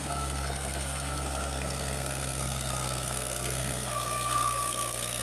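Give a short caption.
Caterpillar D6D crawler dozer's diesel engine running steadily while the dozer pushes wet clay.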